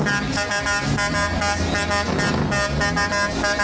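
Truck air horns sounding in short, repeated blasts over a steady low rumble.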